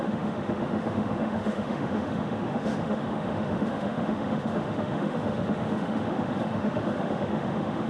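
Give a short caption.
Steady road and engine noise inside a moving car's cabin: a constant drone with a low hum running under it.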